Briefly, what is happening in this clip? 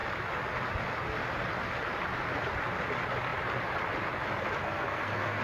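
Water jets of a two-tier garden fountain splashing steadily into its pools.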